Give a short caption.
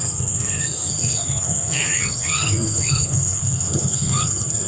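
Insects trilling in a steady, high, pulsing drone, with birds calling over it: a few short, downward-sweeping calls early on.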